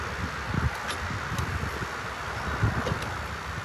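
Fairly quiet outdoor background: uneven low rumble of wind on the microphone, with a few faint clicks and soft knocks. No power saw is running.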